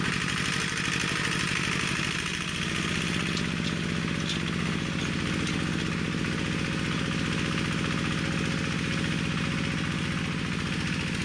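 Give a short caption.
Engine of a homemade four-wheel-drive minitractor built from a walk-behind tractor, running steadily under load as it drags cultivator tines through the soil.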